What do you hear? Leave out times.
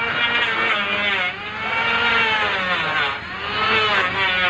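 Electric hand planer shaving a wooden boat plank. Its motor whine repeatedly sags and climbs back as each pass bites into the wood and lets go.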